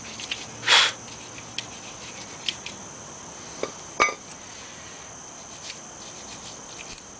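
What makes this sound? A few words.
wire brush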